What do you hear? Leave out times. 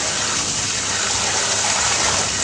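Water running from a tap into a plastic basin, a steady splashing rush while laundry is washed by hand in it.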